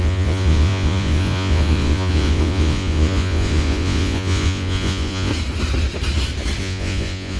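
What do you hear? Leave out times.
Freight cars of a CSX manifest train rolling past: a steady low rumble of steel wheels on rail, with rapid clicking from the wheels that comes and goes.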